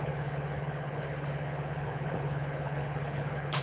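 Steady low hum with a background hiss, broken just before the end by one short, sharp click as a Mi Band 3 wristband strap is fastened on the wrist.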